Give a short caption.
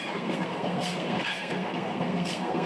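Heavy forging machinery running: a steady hum with frequent sharp metallic clanks and knocks at irregular intervals.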